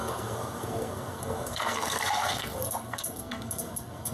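Milk poured from a glass bowl into a pan of thick milk mixture while a wooden spatula stirs it: liquid sloshing and splashing, louder for about a second near the middle, with a few light taps near the end.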